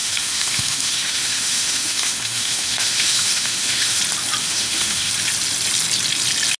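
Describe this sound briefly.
Battered chicken pieces deep-frying in a large wok of hot oil: a steady, crackling sizzle of bubbling oil, broken by three very short silences.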